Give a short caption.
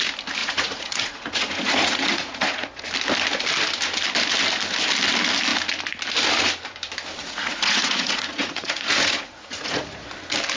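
Plastic trash bags crinkling and rustling as they are handled and knelt on, with cardboard cracker boxes being picked up and set down. The crackling comes in irregular stretches with short pauses.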